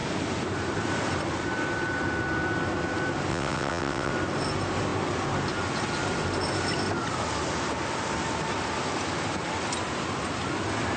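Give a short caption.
Storm wind and heavy breaking sea around a boat, with a steady low engine rumble and wind buffeting the microphone.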